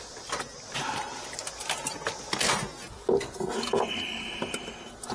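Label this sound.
drain cleaner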